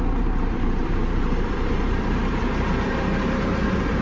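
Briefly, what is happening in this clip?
Diesel engine of a Dynapac CC522 tandem asphalt roller running steadily as the roller travels over fresh asphalt, an even, unchanging engine drone.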